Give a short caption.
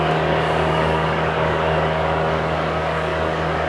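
A steady mechanical hum made up of several constant tones.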